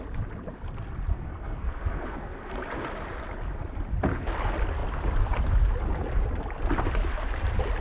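Kayak paddling on choppy water: paddle blades dipping and splashing, with water sloshing against the hull. Wind buffets the microphone throughout.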